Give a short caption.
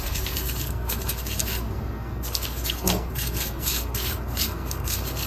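Toothbrush loaded with toothpaste scrubbing Pandora jewelry in quick, repeated back-and-forth strokes.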